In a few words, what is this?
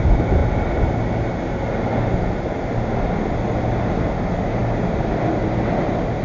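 wind noise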